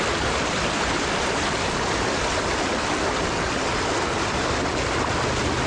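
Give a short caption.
River water rushing, a steady, even rush of flowing current with no break or change.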